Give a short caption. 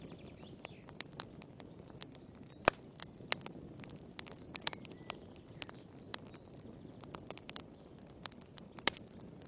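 Log fire crackling in a fireplace: irregular sharp pops and snaps over a steady low rush of burning.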